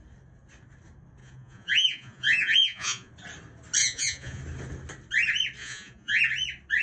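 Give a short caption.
Cockatiel calling.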